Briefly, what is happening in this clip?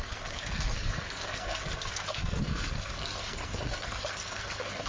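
Water trickling and splashing steadily into an aquaponics fish pond.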